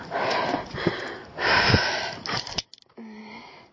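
A hiker breathing hard while scrambling up steep rock, with long panting breaths and scattered knocks and scuffs of climbing on the rock. About three seconds in the sound drops off sharply, and there is a short grunt.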